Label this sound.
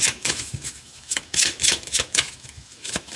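playing cards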